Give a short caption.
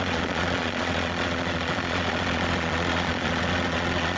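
Engine of a vehicle being driven along a path, running at an even speed with a steady, unchanging pitch and no revving.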